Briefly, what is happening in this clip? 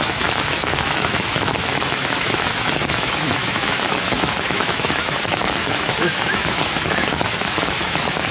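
Steady rain, an even hiss that does not let up.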